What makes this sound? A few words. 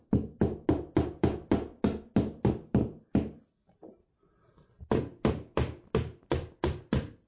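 hammer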